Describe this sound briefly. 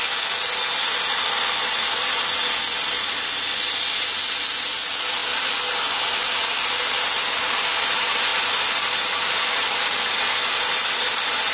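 Plasma cutter cutting steel plate: a steady, loud arc hiss.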